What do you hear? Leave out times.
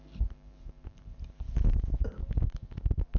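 Steady electrical hum.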